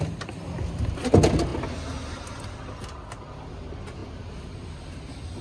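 Rear door of a small van being unlatched and swung open: a click at the start, then a dull thump about a second in, followed by a steady low rumble.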